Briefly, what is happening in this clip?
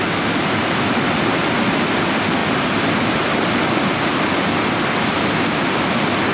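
Debris flow of muddy slurry and stones moving down a moraine slope, a loud, steady rushing noise with no let-up.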